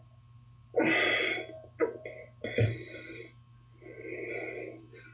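Rockwell 6C double-edge safety razor scraping through lathered stubble on the cheek and jaw in short rasping strokes, about five in all, during an across-the-grain pass.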